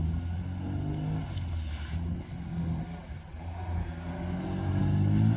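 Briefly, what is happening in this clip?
Classic Mini engines revving up and down repeatedly as the cars are driven around a display course.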